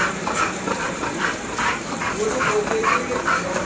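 American Bully dog making short, repeated breathy sounds, two or three a second, with a brief higher tone about two and a half seconds in.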